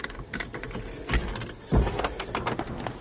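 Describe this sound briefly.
Irregular clicks and knocks of handling around the Ford diesel pickup's cab, a dozen or so sharp ones spread unevenly, with no engine cranking or running yet.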